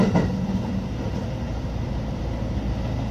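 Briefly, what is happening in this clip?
Electric multiple-unit train running, heard from the cab end: a steady low rumble that slowly grows louder as the train pulls away from the station and gathers speed. Scattered faint clicks of the wheels over the track come through it.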